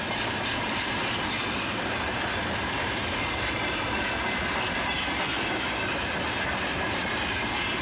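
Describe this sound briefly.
Freight train of container flatcars rolling past at close range: steady rumble and clatter of steel wheels on the rails, with a thin high whine running under it.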